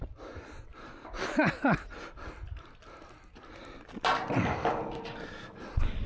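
Wire-ringed lift net with a big carp in it being hauled up against a metal bridge guardrail: a scraping, knocking stretch starting about two-thirds of the way in, with a dull thud near the end. A short vocal exclamation comes about one and a half seconds in.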